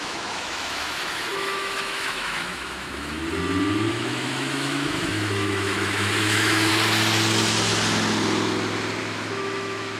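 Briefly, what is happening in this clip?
Cars passing on a wet road.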